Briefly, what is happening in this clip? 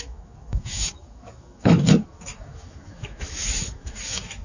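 Gloved hands rubbing and wiping over a wooden stool's seat and legs, a run of short scraping strokes with gaps between them.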